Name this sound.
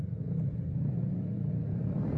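motorcycle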